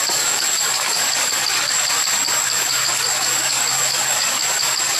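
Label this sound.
insects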